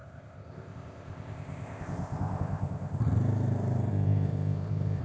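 A motorcycle engine running as it comes closer, putting out an even low pulsing that grows louder, peaks from about two-thirds of the way in, then falls away near the end.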